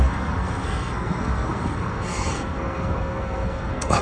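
Uneven low rumble of wind on the microphone with distant town traffic, and a short hiss about two and a half seconds in.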